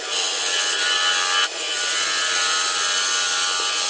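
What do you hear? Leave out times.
A turning gouge cutting into a spinning figured walnut blank on a wood lathe.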